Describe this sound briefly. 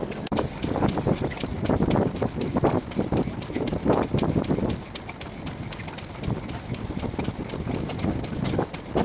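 Vintage stationary engines running, a rapid, even beat of firing strokes and mechanical clatter.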